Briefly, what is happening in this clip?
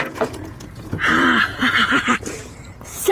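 A knife sawing through a crushed plastic drinks bottle to cut it in half.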